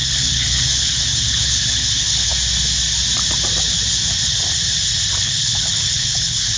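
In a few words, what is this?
insects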